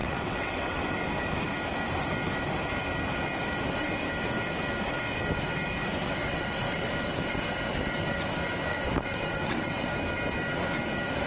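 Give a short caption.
A long freight train of box and container wagons rolling steadily past, with the clickety-clack of wheels on the rail joints. Over it runs a steady high-pitched ringing from the level crossing's alarm bells.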